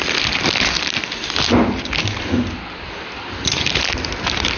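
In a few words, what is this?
plastic bag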